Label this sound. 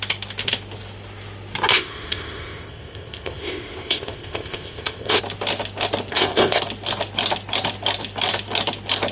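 screwdriver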